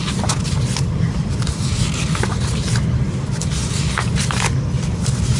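Sheets of printer paper being handled and restacked, giving soft rustles and a few light scattered ticks over a low steady rumble.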